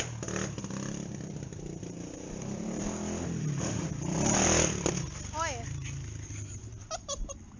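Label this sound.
motorcycle engine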